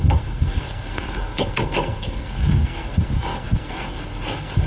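Irregular light metal knocks and clunks of a steel shaft coupler being pushed and twisted onto a steel shaft held in a lathe chuck, a test fit on a shaft still slightly too big for the coupler.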